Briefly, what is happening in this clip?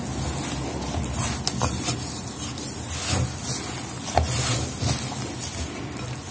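A hand kneading soft, floury poğaça dough in a glass bowl: faint, irregular rubbing and pressing with short soft knocks.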